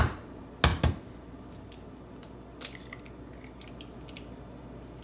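Eggs being cracked against the rim of a dish: two sharp knocks in the first second, then a few faint clicks.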